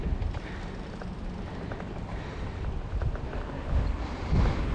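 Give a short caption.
Wind buffeting the microphone of a bicycle-mounted action camera while riding, a low rumble that surges and eases several times, with tyre noise and small clicks and rattles from the bike rolling over a rough dirt surface.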